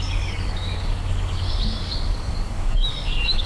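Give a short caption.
Outdoor birdsong ambience: many small birds chirping and trilling over a steady low rumble.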